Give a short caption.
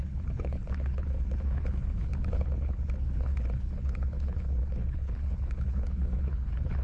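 Mountain bike rattling and clattering over a rocky trail at speed, with many quick knocks and clicks. Under it runs a steady low rumble of wind on the microphone.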